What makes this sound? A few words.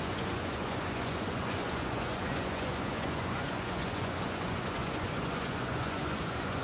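rain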